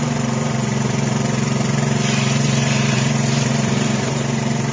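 Small engine of a water pump running steadily at constant speed, pumping a tide pool dry through a suction hose.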